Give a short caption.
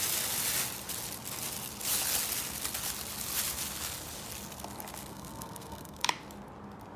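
Thin plastic bag crinkling and rustling as it is opened and handled, with several sharp clicks as a clear plastic lid is pried off a paper cup.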